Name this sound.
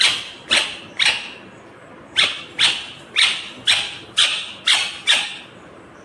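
parakeet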